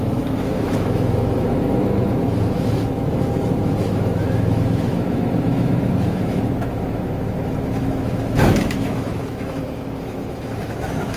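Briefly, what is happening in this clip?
Mercedes-Benz Citaro G C2 articulated city bus's engine idling at a standstill, a steady hum.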